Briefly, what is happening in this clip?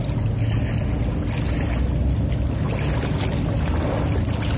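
Danube river water lapping and splashing against a rocky bank, with a steady low rumble underneath.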